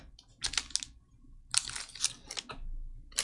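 Trading cards being picked up and handled on a table mat: irregular clusters of short clicks and scrapes.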